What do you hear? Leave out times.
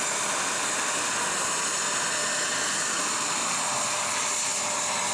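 Hughes 500 helicopter in flight: a steady, high-pitched whine of engine and rotors.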